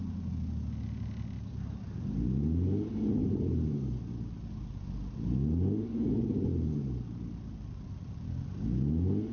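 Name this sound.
car exhaust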